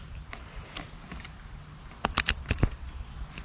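Handheld camera being handled and jostled, with a low rumble and a quick cluster of sharp clicks and knocks a little past halfway, the loudest about two and a half seconds in, as a charger cable is plugged into it. A faint steady high insect tone runs underneath.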